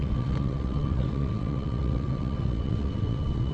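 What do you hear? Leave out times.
SEPTA electric commuter train running at speed, heard from the cab: a steady loud rumble from the wheels and running gear, with a steady high-pitched whine over it.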